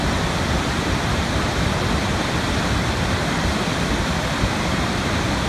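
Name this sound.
waterfall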